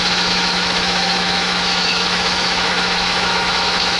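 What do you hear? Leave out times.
Super 8 film projector running with a steady motor hum and whir, unchanged throughout.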